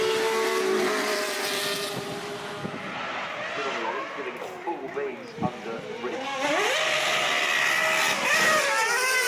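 Formula 1 car's engine at high revs: a steady note at first, then revs rising and falling in quick blips, then accelerating with the pitch climbing and getting louder as the car comes close, loudest near the end.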